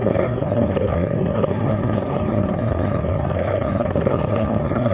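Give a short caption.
Honda CRF450 flat-track motorcycle's single-cylinder four-stroke engine idling steadily, heard through a helmet-mounted camera.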